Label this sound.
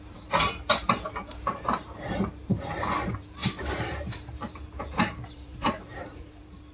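spoon and bowl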